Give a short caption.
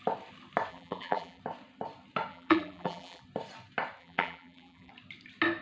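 Wooden spatula knocking and scraping against a non-stick frying pan as the fried mixture is pushed out into a rice cooker pot.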